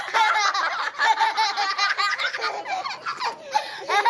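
Young children laughing hard, several voices at once, with a woman laughing along; a run of quick ha-ha pulses about four seconds in.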